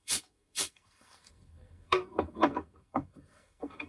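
Two short hissing squirts from a spray bottle of isopropyl alcohol, followed from about two seconds in by a run of light knocks and rubbing.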